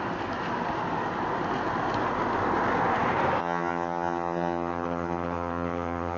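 A passing vehicle: a broad rushing noise that swells to its loudest about three seconds in and then fades.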